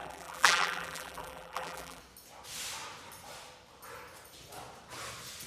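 Pit bull chasing and lunging at a flirt pole lure on a concrete floor: a run of short scuffs and thumps about once a second, with one sharp, loud thud about half a second in.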